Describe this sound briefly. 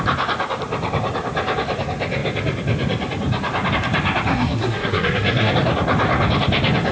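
Steam locomotive 60163 Tornado, a new-build LNER Peppercorn A1 Pacific, working a passenger train.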